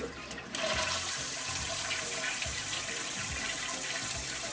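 Toilet flushing: the tank, newly fitted with a Fluidmaster flush valve and fill valve, empties into the bowl in a steady rush of water that starts under a second in. This is the first test flush after the repair.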